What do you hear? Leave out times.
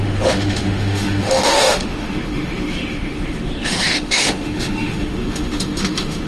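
Light clinks and taps of small metal parts being handled.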